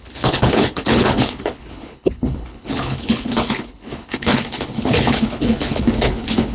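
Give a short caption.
A sawn plywood ceiling panel being pulled down by hand.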